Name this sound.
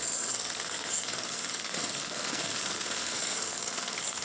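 jackhammer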